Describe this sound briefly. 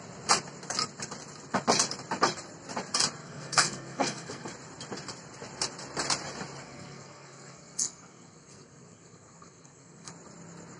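Steel parts of a homemade drill stand being handled and fitted: irregular sharp metal clinks and knocks, with a few short scraping sounds, over a faint steady hiss.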